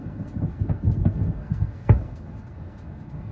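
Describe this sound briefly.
Distant fireworks bursting: a run of low booms over a steady rumble.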